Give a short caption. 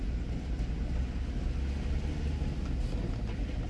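Steady low rumble of a car in motion, with scattered light clicks.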